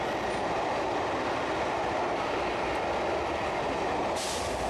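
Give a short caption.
Belmond British Pullman coaches rolling past at speed: a loud, steady rush of steel wheels on rail.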